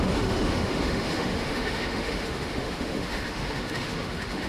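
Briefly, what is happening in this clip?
Ocean surf breaking and washing over the rocks of a jetty: a steady rush of water.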